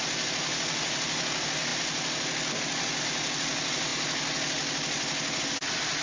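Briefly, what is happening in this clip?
Band sawmill's belt-driven engine running steadily at idle, a constant loud mechanical hum, while no cut is under way.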